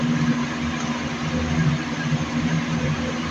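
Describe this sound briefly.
Steady low hum with an even hiss over it: constant background room noise, with no distinct events.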